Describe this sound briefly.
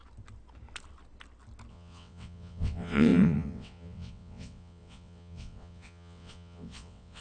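Close-miked chewing and crunching of crispy fried chicken, with many sharp crackles and a few soft low thumps.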